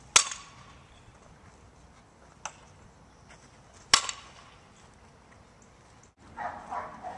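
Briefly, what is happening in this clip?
Fastpitch softball bat hitting pitched balls.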